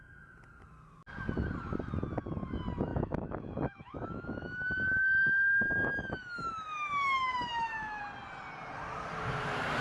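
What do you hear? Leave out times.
Emergency vehicle sirens.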